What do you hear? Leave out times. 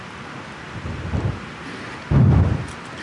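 A few low, muffled thumps on a microphone over a steady faint hiss.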